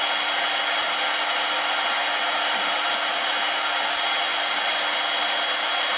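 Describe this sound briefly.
Steady motor whir and hiss, like a power tool or fan running, with no pauses or changes in speed.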